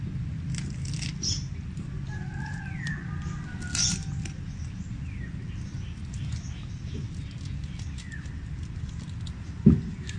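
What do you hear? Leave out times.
Steady low rumble of wind and surf at the seashore.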